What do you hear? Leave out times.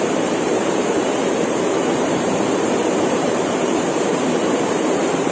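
Small waterfall plunging into a rock pool: a steady rush and splash of falling water, with an unbroken high cicada drone over it.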